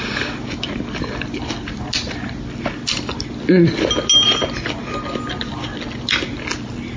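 Person eating noodles with a fork: quiet chewing with a few sharp clicks and clinks, and a short hummed "mm" about three and a half seconds in.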